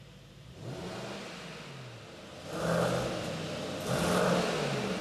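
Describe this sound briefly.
Brabus-tuned Mercedes-Maybach GLS 800's 4.0-litre twin-turbo V8 revved repeatedly, each rev rising and falling in pitch.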